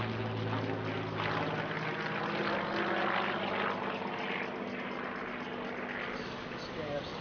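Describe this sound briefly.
Bell P-63 KingCobra fighter's Allison V-12 engine and propeller passing overhead.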